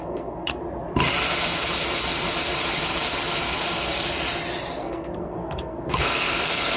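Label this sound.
electric screwdriver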